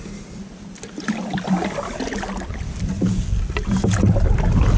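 Canoe hull and water noises carried through a GoPro mounted on the canoe: low rumble and water sounds against the hull with scattered knocks and clicks, getting louder over the last couple of seconds.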